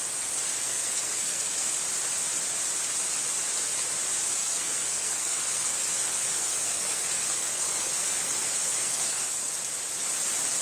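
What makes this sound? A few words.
rain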